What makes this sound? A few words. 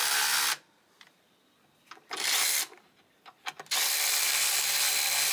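power ratchet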